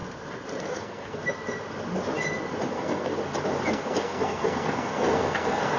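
Drewry 0-6-0 diesel shunter hauling a passenger carriage slowly past: the engine running, with wheels clicking over the rails. It grows louder as it draws level, and there are a couple of brief high squeaks in the first half.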